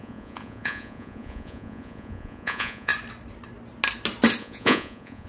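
Stainless steel spoon clinking against an earthenware ttukbaegi pot and a ceramic rice bowl while scooping soup and rice: a series of sharp clinks, the loudest bunched between about three and a half and four and a half seconds in.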